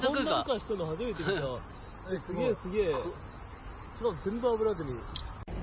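Steady high-pitched chirring of a night insect chorus in woodland, with people's voices heard at intervals over it; the sound breaks off briefly near the end.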